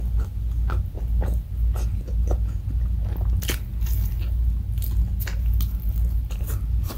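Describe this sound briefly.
Close-up eating sounds of a McDonald's Quarter Pounder and fries being bitten and chewed: irregular smacks and crunches from the mouth, over a steady low hum.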